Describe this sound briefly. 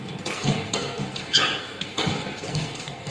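Badminton rally.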